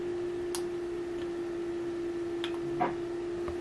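Steady electrical hum from the powered-up amplifier test setup, one constant mid-pitched tone, with a few sharp clicks spread through it.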